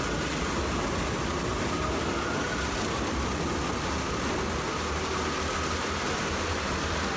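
Motorcycles circling the vertical wooden wall of a Wall of Death drome, their engines running steadily at a constant throttle.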